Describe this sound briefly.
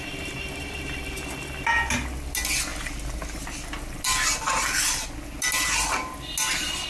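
Fish curry simmering in a metal kadai.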